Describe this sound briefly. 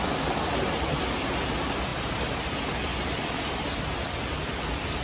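Heavy rain pouring onto wet pavement, railings and trees.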